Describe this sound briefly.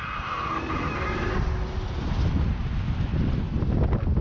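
Wind rushing over a camera microphone carried on a spinning tower swing ride: a loud, gusty rush.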